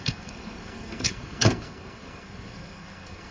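Manual car seat slide mechanism being worked: a few light clicks and one sharp clunk about one and a half seconds in as the seat rail latches, over a steady low hum in the car cabin.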